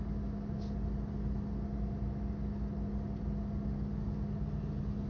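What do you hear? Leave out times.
Heavy truck diesel engine running at a steady speed, with strong wind noise on the microphone.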